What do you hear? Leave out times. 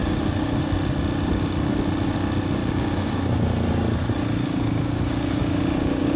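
Vehicle engine running steadily while driving along a dirt road.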